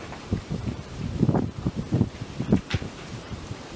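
Irregular rustling and crunching with low thumps from footsteps on debris, with handling and wind noise on a handheld phone microphone.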